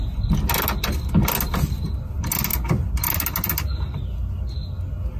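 Hand ratchet with a 15 mm socket loosening a gas-tank strap bolt: several short bursts of rapid pawl clicking on the back-swings as the bolt unscrews, quieter near the end.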